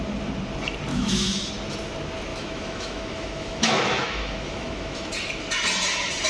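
A metal spoon clicking against a plate about four seconds in, then scraping in a small bowl of sauce near the end, over a faint steady hum.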